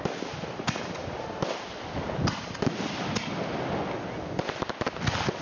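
Aerial fireworks display: shells launching and bursting in the sky, heard as a rapid, irregular series of sharp bangs over a continuous background noise.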